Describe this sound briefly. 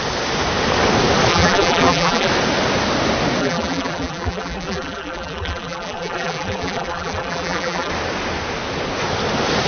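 Sea surf: small waves breaking and washing over a flat rocky shore.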